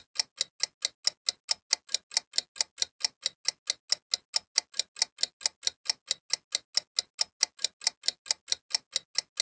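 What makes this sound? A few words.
ticking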